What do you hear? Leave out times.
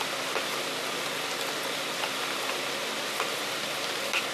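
A hand squeezing and shaping mashed fish-and-potato cutlet mixture in a plastic tub: a few sharp clicks and taps against the plastic over a steady hiss.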